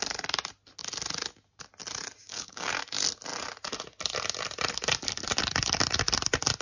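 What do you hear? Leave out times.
Long acrylic fingernails rapidly tapping and scratching on a card of press-on nails, plastic nail tips on a cardboard backing. Quick runs of clicking taps give way to stretches of continuous scratching.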